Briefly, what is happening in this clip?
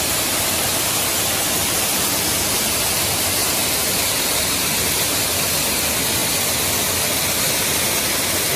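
Small waterfall pouring over rock into a pool and down shallow cascades: a steady, even rush of falling water.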